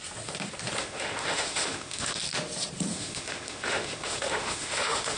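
Crinkling and crackling of AED electrode pads and their packaging being unwrapped and handled, in many short, irregular crackles.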